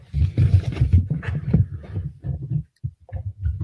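Handling noise from a necklace being arranged on a display bust held close to the microphone: a sharp click, then irregular low bumps and rustling.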